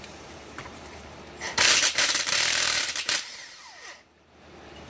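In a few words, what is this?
impact wrench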